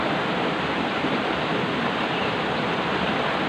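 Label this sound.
river cascade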